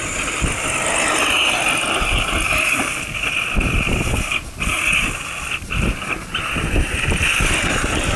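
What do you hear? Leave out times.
Radio-controlled scale crawler truck's electric motor and gears whining, the pitch wavering up and down as it is driven, with gusts of wind buffeting the microphone.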